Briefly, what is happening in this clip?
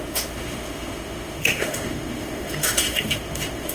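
A person eating seafood boil close to the microphone.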